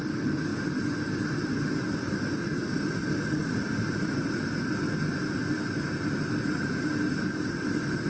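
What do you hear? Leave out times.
Propane gas torch burning steadily in a furnace made from an LPG cylinder, a constant hiss: a low-temperature firing to cure the furnace's perlite and refractory-mortar lining.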